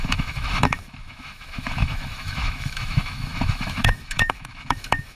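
Downhill mountain bike rolling over a rough dirt trail: a steady low rumble of tyres on the ground, broken by sharp clacks of the bike rattling over bumps. One loud clack comes about half a second in, and a quick run of them starts near the end, some with a brief metallic ring.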